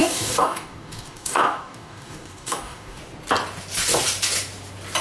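Kitchen knife chopping green bell pepper on a wooden cutting board: single cuts about a second apart, then a quicker run of cuts near the end.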